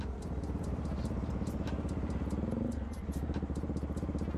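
Motorcycle engine running at low speed as the bike rolls along, the exhaust pulsing rapidly, with a brief rise in revs about halfway through that falls back again.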